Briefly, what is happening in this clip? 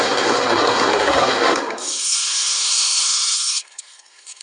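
Milling machine spindle running and drilling holes in a metal disc. The noise comes in several loud stretches, with a steady motor whine in some of them and short quieter gaps between.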